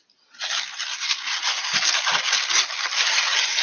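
Tissue paper and paper sheets rustling and crinkling as a hand rummages in a paper-lined cardboard box, starting about half a second in.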